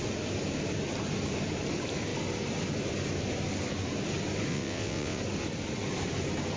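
Steady, loud noise of a moving vehicle, even throughout with no distinct events.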